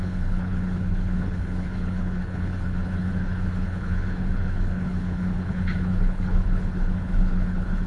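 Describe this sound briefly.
Tugboat's engines running as a steady low drone, heard from inside the wheelhouse, with a faint higher whine over it and a few light clicks.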